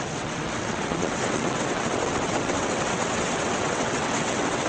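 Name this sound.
wind noise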